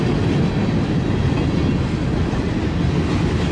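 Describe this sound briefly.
Freight train of tank cars and covered hopper cars rolling past, its steel wheels clacking over the rail joints in a steady stream of clicks above a continuous rumble.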